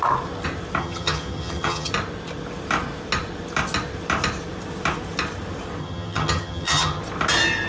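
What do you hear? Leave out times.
A metal spoon clinking and scraping against a stainless steel pot while stirring liquid and pressing tea bags: two bursts of rapid loud clinks with scattered lighter taps between.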